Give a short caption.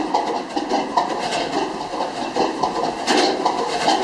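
Large stationary gas engines running inside the engine house, heard at their outside exhaust stacks: a dense, uneven clatter of sharp exhaust knocks over a steady rumble.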